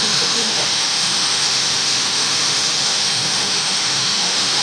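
Steady, even hiss of a motorised silk-spinning machine running, drawing yarn from the cocoons.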